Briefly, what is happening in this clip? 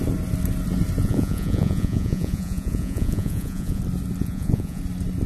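Steady low motor drone with an unchanging hum, mixed with wind rumbling on the microphone.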